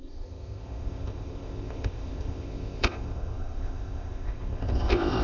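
Caterpillar D11 bulldozer's diesel engine being started from inside the cab: it turns over with a steadily rising sound, then catches about four and a half seconds in and settles into a loud, steady run.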